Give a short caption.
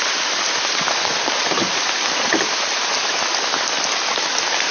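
Steady rain falling, an even hiss dotted with the sharper ticks of single drops striking nearby.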